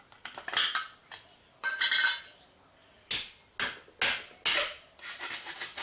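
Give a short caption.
Metal spoon levering at the lid of a Milo tin: a series of sharp metallic clicks and clinks against the tin's rim.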